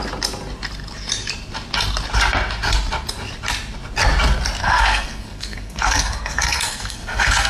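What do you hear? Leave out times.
Metal knife and fork prying open a steamed oyster's shell: irregular sharp clicks, scrapes and clacks of metal on shell and shell on the plate.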